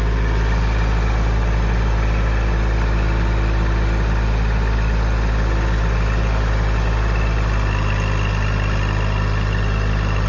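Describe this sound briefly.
Kubota L2502 tractor's three-cylinder diesel engine running steadily as it drives a post-hole auger.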